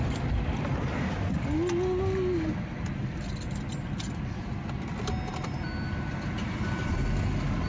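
Keys jangling with scattered clicks and knocks as someone gets into a car and settles into the seat, over a steady low rumble of traffic. A short rising-and-falling hum comes about one and a half seconds in.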